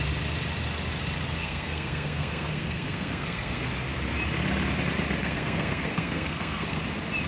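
Palermo tram being towed, rolling slowly past on its rails with a steady low hum and rumble, over street traffic noise. A faint brief high squeal comes about five seconds in.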